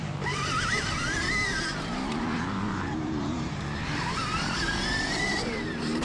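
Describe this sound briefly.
Stark Varg electric motocross bike's motor whining, its pitch rising and falling again and again as the rider rolls on and off the throttle, over a steady rush of wind and tyre noise.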